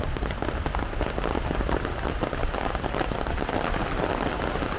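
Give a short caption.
Heavy rain falling steadily.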